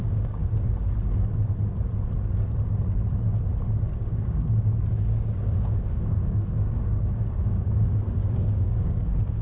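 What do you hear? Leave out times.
Car driving at a steady pace.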